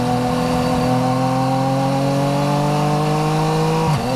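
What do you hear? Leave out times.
Yamaha MT-09 Tracer's inline three-cylinder engine through an Akrapovic titanium exhaust, pulling hard under acceleration with its pitch climbing steadily.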